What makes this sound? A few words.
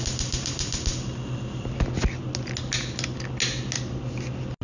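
stove igniter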